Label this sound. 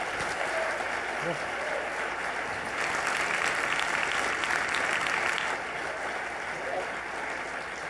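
applause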